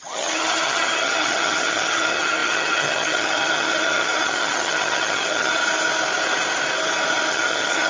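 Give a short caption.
A few light knocks.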